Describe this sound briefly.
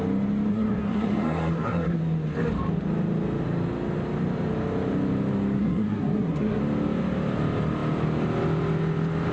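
1996 Ford Mustang's 3.8 L 90-degree V6 on its stock single 2-inch exhaust, heard from inside the cabin, accelerating hard in a manual car. The pitch climbs and falls repeatedly as it revs up through the gears.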